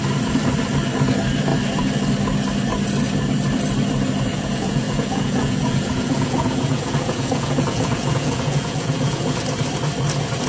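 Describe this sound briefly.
Metal meat grinder running with a steady mechanical hum as it grinds candy-coated chocolate buttons, with scattered cracks and clicks.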